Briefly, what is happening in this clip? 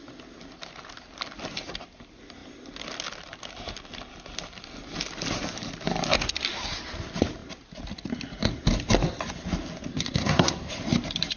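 Snap-off utility knife slitting plastic packing tape along the seams of a cardboard box, with cardboard flaps scraping and rustling as they are worked open. The sound comes in irregular bursts, on and off.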